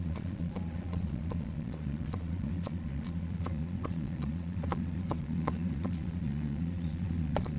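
Cleaver rapidly mincing garlic cloves on a thick round wooden chopping block: a fast, continuous run of dull thuds, with sharper knocks of the blade standing out a few times a second.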